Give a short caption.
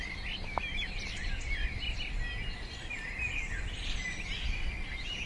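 A chorus of many small birds chirping and chattering continuously, over a steady low rumble.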